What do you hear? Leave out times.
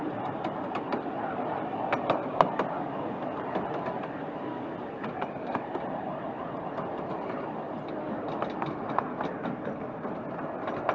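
Miniature railway passenger car running along the track: a steady rumble of wheels on rail, broken by many irregular sharp clicks and knocks.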